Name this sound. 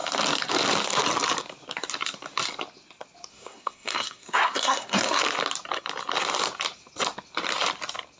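plastic bag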